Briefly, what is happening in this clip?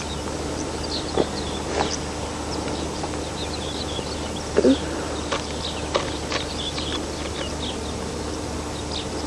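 Rural outdoor ambience: scattered short, high chirps of small birds over a steady background hiss and hum.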